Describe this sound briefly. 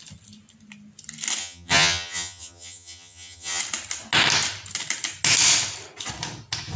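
A small plastic ziplock bag crinkling while small metal hardware parts (screws and clamps) click and clink together as they are handled, in irregular scattered clicks and rustles.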